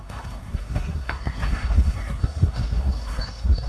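Outdoor sound of knocking steps over a low rumble on the microphone. From about halfway, a bird's short high call repeats about twice a second.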